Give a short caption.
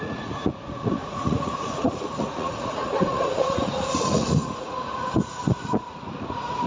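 Mumbai suburban electric local train running along the track, its wheels clattering over rail joints in irregular knocks, with a steady whine underneath.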